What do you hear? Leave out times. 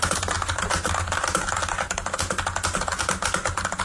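Fast typing on an Emarth EM-601 rubber-dome-over-membrane keyboard: a continuous patter of key presses, each bottoming out.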